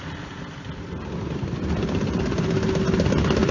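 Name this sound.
amphibious tool carrier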